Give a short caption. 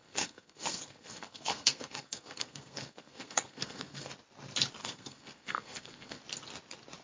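A person chewing and crunching food in quick, irregular bites.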